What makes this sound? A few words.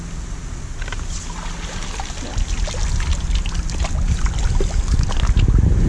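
dip net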